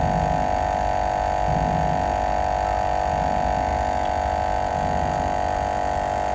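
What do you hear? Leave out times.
A steady, even hum that holds at one pitch throughout.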